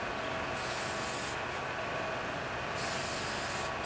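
Two hissing spray bursts of paint thinner, each just under a second long, about a second in and again two seconds later. The solvent is sprayed onto a part to clean off oil before painting.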